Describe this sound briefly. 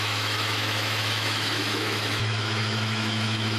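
Makita PO6000C forced-rotation polisher with an orange medium-cut pad working compound into a car's paintwork.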